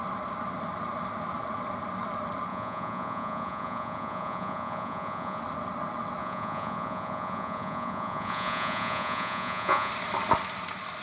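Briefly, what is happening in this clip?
Shrimp and vegetables frying in a wok.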